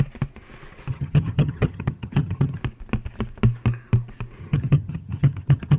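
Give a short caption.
Two paper plates rubbed and scraped against each other close to a microphone, in repeated sweeping strokes.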